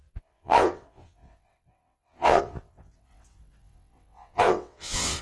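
A dog barks three times, about two seconds apart, followed right after the third bark by a short burst of rushing noise.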